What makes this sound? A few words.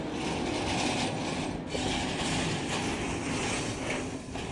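freight train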